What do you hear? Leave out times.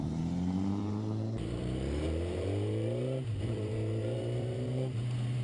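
Suzuki GSX-R sport bike's inline-four engine heard from onboard, revving up hard with its pitch dropping at each upshift and climbing again. Heavy wind rush at speed fills the later part.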